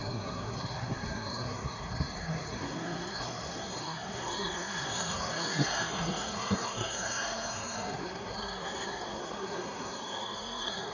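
Electric motor and propeller of a HobbyKing Tundra RC model plane whining steadily as it flies by, the pitch drifting slightly with throttle and distance. Wind buffets the microphone briefly at the start.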